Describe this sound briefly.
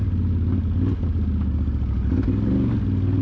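ATV engine running under way on a trail, its pitch rising and falling with the throttle, with a few brief knocks.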